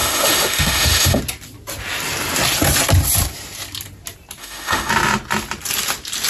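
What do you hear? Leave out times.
Cardboard box and packaging being handled.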